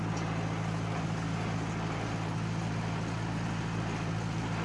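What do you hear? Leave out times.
1958 Cockshutt 540's four-cylinder flathead engine running steadily, heard up close from the tractor.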